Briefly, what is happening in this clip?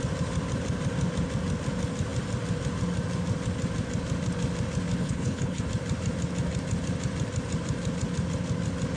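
Kubota DC-105X combine harvester running steadily under load as it cuts and threshes rice: an even engine drone with a steady mid-pitched tone over it.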